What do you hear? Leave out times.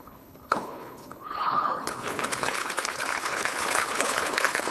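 Tennis rally on an indoor hard court.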